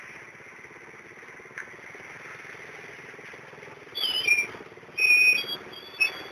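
Steady rumble of truck engines and road traffic. About two-thirds of the way through, three loud, shrill whistle blasts cut in, the first jumping in pitch, the second held on one note, the last very short.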